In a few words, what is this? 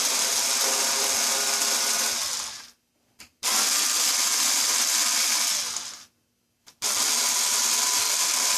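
power drill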